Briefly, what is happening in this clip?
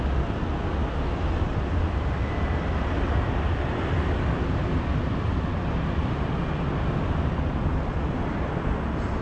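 Steady road and traffic noise from a drive through city streets: a constant low rumble with a hiss above it that doesn't let up.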